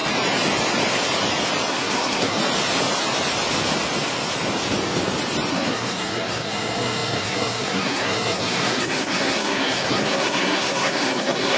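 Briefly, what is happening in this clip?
Ocean surf: a steady rushing wash of breaking waves that slowly swells and eases.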